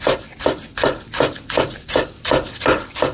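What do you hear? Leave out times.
Chef's knife slicing stacked perilla leaves into fine shreds on a wooden cutting board.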